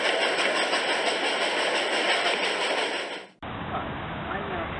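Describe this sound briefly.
A train running on the rails.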